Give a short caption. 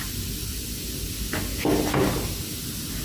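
Hand tools and small steel parts clinking and tapping against a car's front hub and brake caliper during brake work, in a string of separate sharp clinks.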